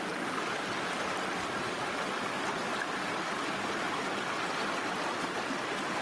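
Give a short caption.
Shallow stream rushing over and around boulders in small rapids, a steady close-up water noise.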